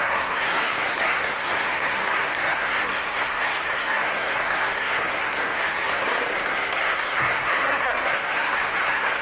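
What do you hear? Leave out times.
Audience applauding steadily.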